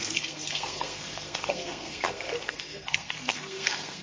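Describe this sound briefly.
Water trickling and splashing steadily into a pond, with many small ticks and splashes over the running water.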